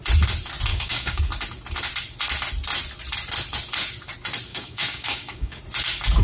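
Mustard seeds popping and crackling in hot oil in a pan: a rapid, irregular run of sharp clicks that starts about half a second in. The popping is the usual sign that the oil is hot enough for tempering.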